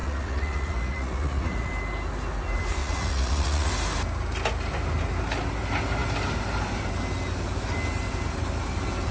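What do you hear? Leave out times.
Diesel engines of heavy earthmoving machinery, a dump truck and bulldozer, rumbling at work, with a reversing alarm beeping steadily at an even pace throughout and a few sharp knocks.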